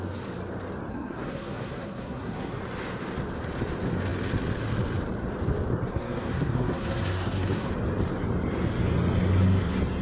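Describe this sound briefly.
Cornflakes being crushed and rubbed between the hands in a stainless-steel bowl: a continuous crunching that comes and goes with the handfuls, over a low rumble.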